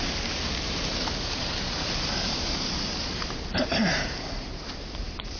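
Steady street hiss of traffic on a snowy, slushy road, with a short sniff close to the microphone about three and a half seconds in and a few faint clicks.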